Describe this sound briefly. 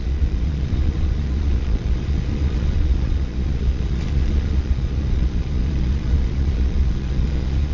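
Steady cabin noise of a Boeing 737-800 descending on approach, heard from a window seat beside the wing: a deep, even rumble of the CFM56 engines and airflow, with a faint steady hum running through it.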